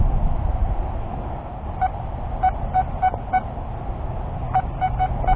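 Nokta Makro Anfibio Multi metal detector giving short, same-pitched target beeps as its coil sweeps the ground: one early, a quick run of five a little after one and a half seconds in, and four more near the end. A low rumbling noise runs underneath.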